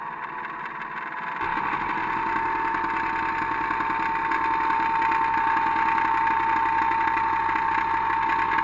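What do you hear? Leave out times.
Twin 380-size brushed electric motors of an RC harbour boat running with a steady high whine, along with water noise from the hull.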